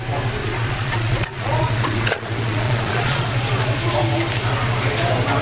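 Thinly sliced beef brisket sizzling on a tabletop Korean barbecue grill: a steady, even hiss, over a low steady hum, with faint voices in the background.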